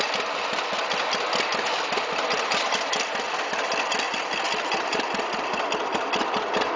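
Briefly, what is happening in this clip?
John Deere 60 tractor's two-cylinder engine idling steadily, a fast, even run of firing pulses with no change in speed.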